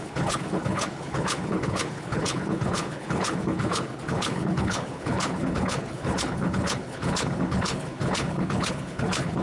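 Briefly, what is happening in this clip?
Expanded metal machine running at speed.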